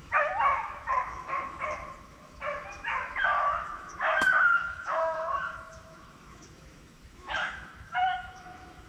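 A pack of rabbit-hunting hounds baying in short repeated calls, with a lull in the middle and a fresh burst near the end: the dogs giving mouth as they run a rabbit through the brush.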